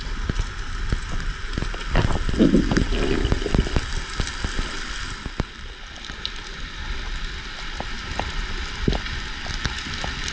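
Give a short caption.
Underwater sound picked up by a camera in its waterproof housing: a steady muffled hiss with scattered sharp clicks and crackles.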